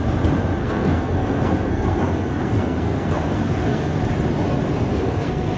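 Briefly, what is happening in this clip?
A freight train of covered steel-coil wagons rolls past on the adjacent track, a steady rumble and clatter of wheels on rail, as the steam locomotive Tornado draws slowly into the station.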